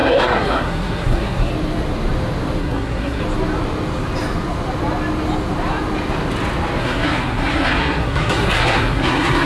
betrieb und ansage auf gleis 8, am frühen abend
soundmap nrw: topographic field recordings & social ambiences